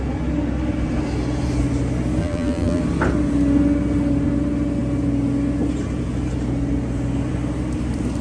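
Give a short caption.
Hyundai hydraulic excavator's diesel engine running steadily under working load, with a humming tone that swells and eases at times and scattered short knocks from the machine at work.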